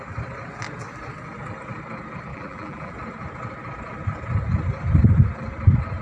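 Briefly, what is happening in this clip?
Steady hum of distant road traffic.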